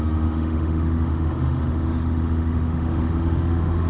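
Motorcycle engine running steadily at low speed, a constant low engine note with no revving.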